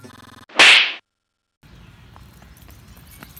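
A single loud, sharp slap across the face about half a second in.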